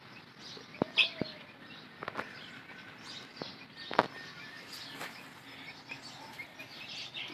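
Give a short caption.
Birds chirping in short, scattered calls, with a few sharp clicks or taps among them.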